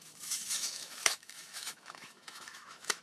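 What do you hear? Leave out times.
Plastic blister pack being picked at and pulled open by hand: crinkling and tearing of the plastic shell and card backing.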